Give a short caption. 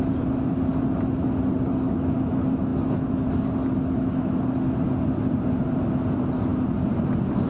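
Airport bus heard from inside its cabin while driving: a steady drone of engine and tyre noise, with an engine hum whose pitch shifts a few times.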